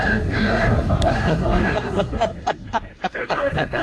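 Players' voices calling out over a low rumble of wind on the microphone; in the second half, a quick run of sharp clicks and knocks.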